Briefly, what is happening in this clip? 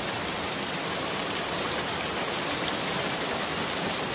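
Steady rainfall: an even hiss of many drops.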